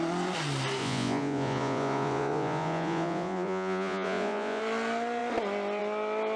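Rally car engine accelerating hard out of a hairpin and pulling away up the road. The engine note dips briefly near the start, then climbs steadily in pitch for several seconds, and a short sharp crack comes about five and a half seconds in.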